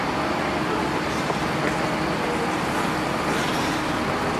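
Airport apron passenger bus with its engine running steadily.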